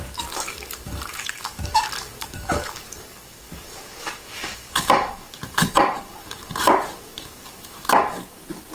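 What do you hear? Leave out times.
Chef's knife mincing garlic on a wooden cutting board: a few single heavy knocks.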